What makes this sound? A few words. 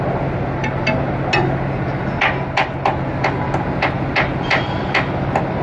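music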